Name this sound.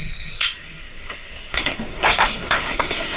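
socket tester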